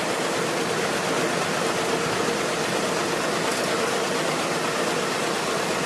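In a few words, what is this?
background noise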